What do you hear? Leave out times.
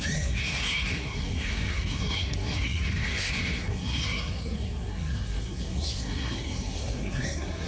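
Several birds calling and chirping, short calls repeated over and over, over a steady low background rumble.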